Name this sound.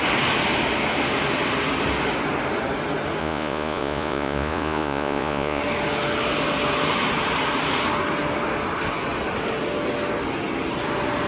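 vacuum cleaner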